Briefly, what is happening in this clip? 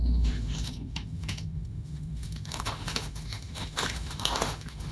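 Wrapping crinkling and tearing, with irregular rustles and a few light taps, as the new deck of game cards is unwrapped and handled.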